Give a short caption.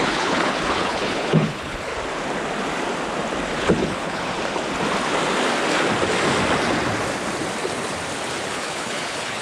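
Rushing, churning whitewater of class II rapids around an open canoe, with wind on the microphone.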